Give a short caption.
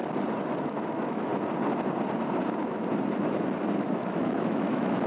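Steady rush of wind and road noise from a moving motorcycle, picked up by a phone microphone mounted on the rider's helmet.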